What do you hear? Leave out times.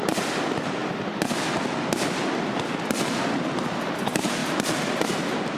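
A dense, continuous crackle of pops and bangs.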